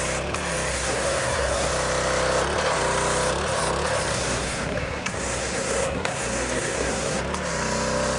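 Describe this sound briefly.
Honda gas pressure washer engine running.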